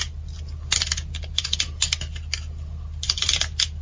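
Helios-44-2 lens's aperture (diaphragm) ring being turned by hand, giving small dry clicks in short irregular clusters as it steps through its detents.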